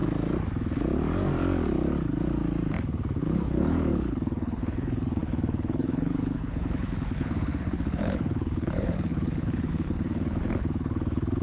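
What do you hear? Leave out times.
Motocross bike engine running under load as it is ridden, its note rising and falling over and over as the throttle opens and closes.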